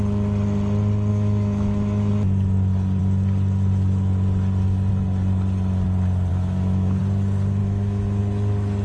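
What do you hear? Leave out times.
Sailboat's outboard motor running steadily at cruising speed, now running properly after being raised higher in the water; it had struggled to idle and rev while mounted too deep.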